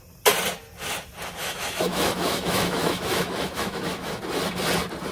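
Hand saw cutting through wood, likely firewood for a campfire, in rapid, even back-and-forth strokes. The sawing starts about half a second in and stops near the end.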